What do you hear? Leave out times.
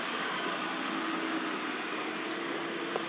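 Steady road traffic noise, with motorbike engines passing.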